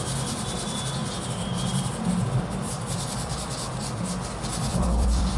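Coloured pencil scratching faintly on paper as a drawing is shaded and outlined. A dull low thump sounds about four and a half seconds in, over a steady low hum.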